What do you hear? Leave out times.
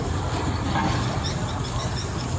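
Street-side food stall ambience: a steady low rumble of traffic and stall noise, with a few short sharp clinks scattered through.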